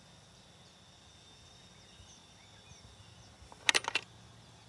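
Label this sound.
ambience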